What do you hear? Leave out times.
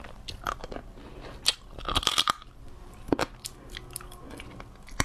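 Cooked crab-claw shells cracking between the teeth, with chewing of the claw meat: many irregular sharp cracks and crunches, a few louder ones standing out.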